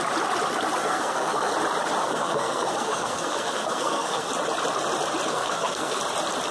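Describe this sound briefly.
Shallow creek water running over rocks, close by.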